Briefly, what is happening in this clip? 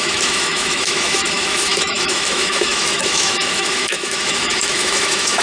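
Wooden rolling pin rolling out pizza dough on a wooden chopping board, with a few sharp knocks, three of them loud, over a steady hum.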